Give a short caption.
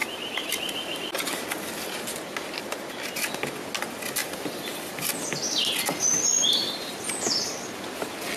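Knife whittling green wooden sticks.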